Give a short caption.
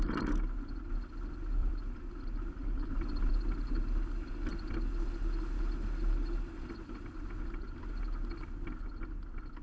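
Subaru Baja driving on a gravel road, heard from a roof-rack camera.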